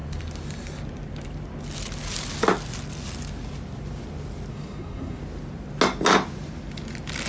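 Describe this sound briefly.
Thin clear plastic food bag crinkling and rustling as it is untied, opened and shaken out into a bowl.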